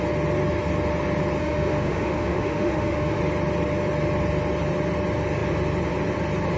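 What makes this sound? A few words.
contactor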